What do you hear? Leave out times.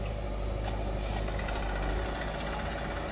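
Diesel engines of a JCB 3DX backhoe loader and a Massey Ferguson 1035 tractor running.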